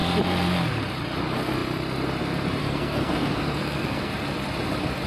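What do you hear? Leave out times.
KTM Duke 250's single-cylinder engine running while riding, over a steady rush of wind noise.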